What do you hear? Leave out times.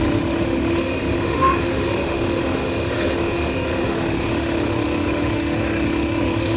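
A steady mechanical hum with a low rumble, like an engine or motor running.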